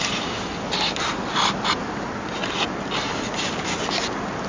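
Short scratchy rustles of a jacket's fabric brushing against the camera as it is handled and turned, six or so in a row.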